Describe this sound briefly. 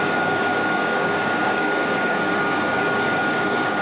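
Steady jet engine noise inside the cabin of a Boeing 707 in flight: an even rushing with a constant high whine from the engines over it.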